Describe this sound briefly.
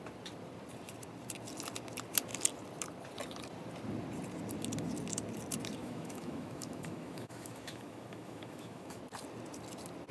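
Slime being squished and pressed by hand into a tub of foamy slime: soft, sticky squelching with scattered crackles and pops.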